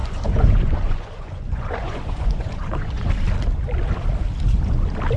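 Wind buffeting the camera microphone with a heavy low rumble, over irregular splashes of water.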